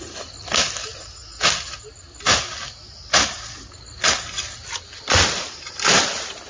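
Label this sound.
knocking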